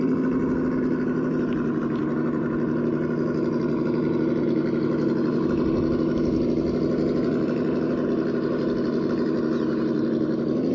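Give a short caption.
Electric motor and gearbox of a Traxxas TRX-4 Defender RC crawler, whining steadily as it crawls through a stream and over stones.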